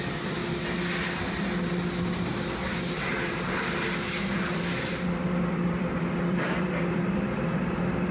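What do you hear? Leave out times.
Steady low machine hum of workshop machinery.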